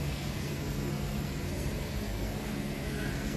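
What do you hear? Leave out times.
Steady low droning hum of outdoor city ambience, like traffic or an idling engine.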